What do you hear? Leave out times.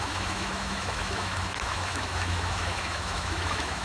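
Shallow creek flowing steadily over a stony bed, a continuous rush of water.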